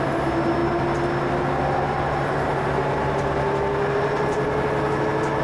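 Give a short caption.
Cabin sound of a KTR8000 diesel railcar pulling away: the diesel engine drones steadily under a whine that rises slowly in pitch as the train gathers speed.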